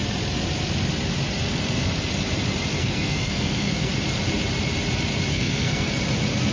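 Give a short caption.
Nissan TB45 inline-six forklift engine running, its RPM slowly raised from idle so that the pitch and level climb steadily. The low power comes from a plugged exhaust, most likely the catalytic converter, which chokes the engine as the revs rise.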